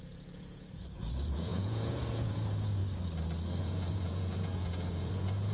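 Willys Jeep engine idling, then about a second in it picks up as the Jeep pulls away and runs steadily as it drives along at low speed.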